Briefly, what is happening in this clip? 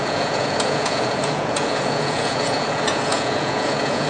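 Steel spatula scraping and rasping across a frozen ice-cream cold plate as a thin sheet of frozen strawberry yogurt is pushed up into rolls, over a steady hum.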